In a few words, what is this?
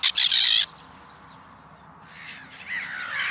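gull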